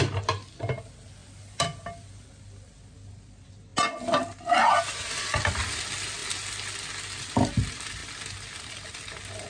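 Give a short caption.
Leek, carrot and noodle mixture sizzling in a nonstick frying pan.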